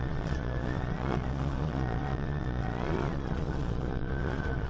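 Subaru Impreza WRX STI R4's turbocharged flat-four engine running hard at high revs, heard from inside the cabin, over a dense rumble from the car on the road. The engine note rises briefly twice, about a second in and again around three seconds in.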